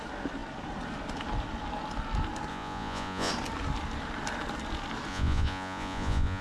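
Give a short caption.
Mountain bike riding down a dirt trail.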